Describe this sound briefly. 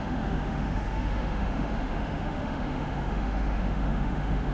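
London Midland Class 350 Desiro electric multiple unit pulling out of the platform: a steady low rumble of the train moving away under the station roof.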